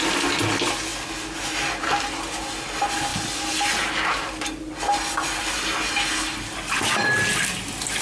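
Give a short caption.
Kitchen tap running into a sink, with a frying pan being scrubbed with a sponge and knocking against the sink.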